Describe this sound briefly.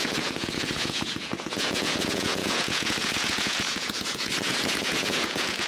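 Consumer fireworks going off: a dense, rapid crackling of popping stars over a steady hiss of burning charges, with no break.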